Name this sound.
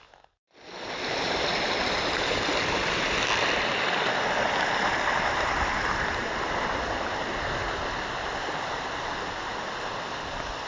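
stream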